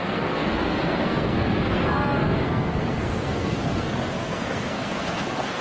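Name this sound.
ocean waves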